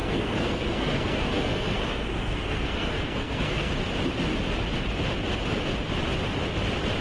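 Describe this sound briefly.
Steady wind rush on the microphone of a Bajaj Pulsar NS200 motorcycle riding at speed, mixed with engine and road noise.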